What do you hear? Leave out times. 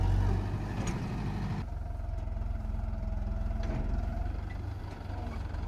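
Mahindra 475 DI tractor's diesel engine running under load as the rear tyres churn through soft field soil pulling a trailer.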